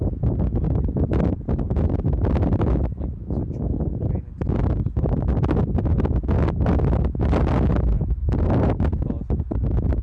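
Loud, gusty wind buffeting the camera's microphone: a low rumble that surges and dips irregularly.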